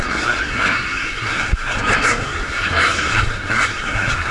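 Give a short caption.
KTM 200 EXC two-stroke single-cylinder engine running hard on a dirt motocross lap, its revs rising and falling with throttle and gear changes.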